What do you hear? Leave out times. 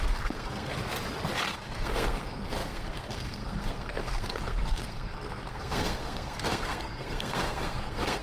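River water splashing and sloshing as bundles of taro stalks are rinsed and rubbed by hand in a shallow stream.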